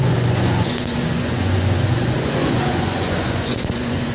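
Stick (shielded metal arc) welding a nut onto a stainless steel tube: the arc crackles steadily over a low hum, with two sharp pops about a second in and near the end.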